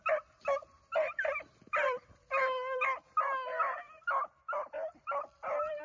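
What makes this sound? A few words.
beagle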